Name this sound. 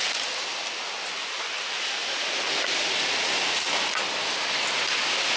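outdoor ambience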